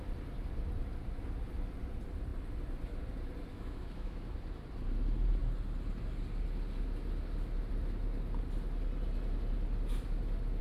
和一路131巷, Keelung City - At the pier
At the pier, Fishing, Old people